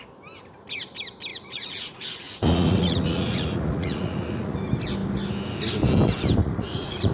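Parakeets screeching in repeated harsh bursts, alarm-calling at a snake in their nesting tree. About two and a half seconds in, a steady low rumble comes in underneath the calls, with a couple of louder knocks later on.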